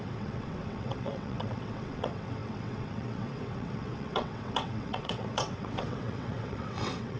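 A handful of short, sharp clicks and taps from fingers working the metal pushrod and clevis at an RC model flap's control horn. One comes about two seconds in and a quick cluster follows between about four and six seconds, over a faint steady hum.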